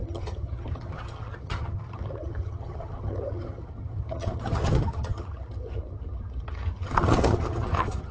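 Domestic highflyer pigeons cooing softly in a small wooden loft, with scattered light clicks. Two louder noisy bursts come about four and a half seconds in and again near the end.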